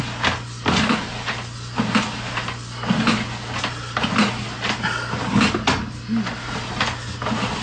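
Irregular clunks and knocks, roughly one a second, from a sewer inspection camera's push cable and reel as the camera head is fed down the drain line, over a steady low hum.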